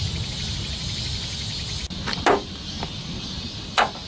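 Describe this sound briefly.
Steady high insect chirring outdoors.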